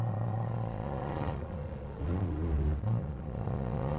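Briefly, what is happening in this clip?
Scania V8 truck engine heard from the cab, pulling through the gears as the truck accelerates. Its low note climbs and drops back several times at the gear changes.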